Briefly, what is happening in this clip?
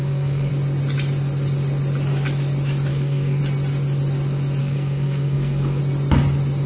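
A steady low hum.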